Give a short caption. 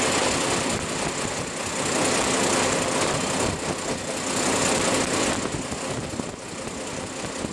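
Passenger train carriage running along jointed track, its wheels clattering steadily over the rail joints.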